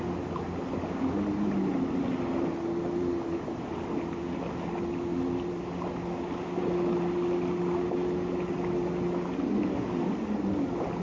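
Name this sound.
drone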